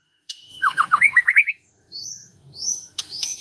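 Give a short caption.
White-rumped shama (murai batu) singing loudly in separate phrases of clear whistles and quick rising and falling notes.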